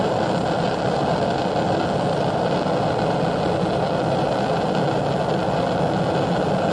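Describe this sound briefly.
Handheld gas blowtorch flame burning with a steady roar while heating a small can-metal crucible to melt lead.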